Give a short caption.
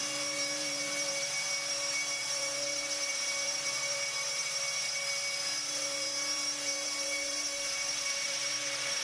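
Align T-Rex 600 electric RC helicopter running at a steady head speed as it lifts off and hovers: a constant high whine from the electric motor and gearing over the whoosh of the rotor blades.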